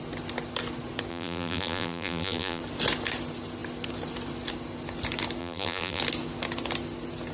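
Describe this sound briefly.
Knife cutting a tray cake on baking paper: faint scattered crunches and parchment crinkles come in small clusters as the blade presses through and the paper is held. A low steady hum runs underneath.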